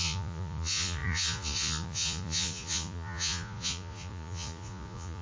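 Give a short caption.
Damascus-steel straight razor scraping through a day's stubble on a lathered face.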